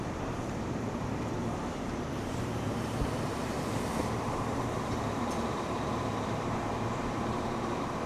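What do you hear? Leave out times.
JR West 103 series electric train standing at a station platform, its equipment giving a steady hum.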